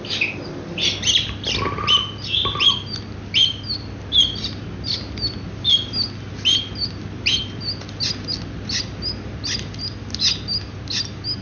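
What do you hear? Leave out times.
A hatching duckling peeping from inside its partly opened egg.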